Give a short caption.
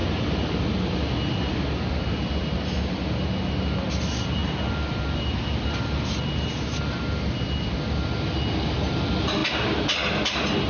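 Steady, loud running noise of heavy construction-site machinery.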